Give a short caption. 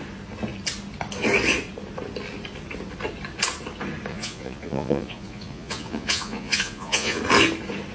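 Metal spoon clinking and scraping against a ceramic bowl as peeled boiled eggs are scooped from broth, mixed with close-miked chewing and mouth sounds in irregular bursts. A faint low hum runs underneath.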